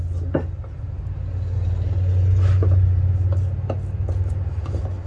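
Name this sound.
food preparation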